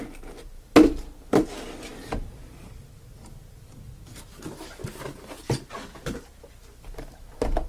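Cardboard case and shrink-wrapped card boxes being handled on a table: a sharp knock about half a second in, a lighter one just after, then scattered faint taps and rustles.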